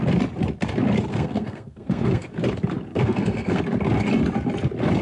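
Loud, irregular rustling and clattering with frequent small knocks, like close handling noise.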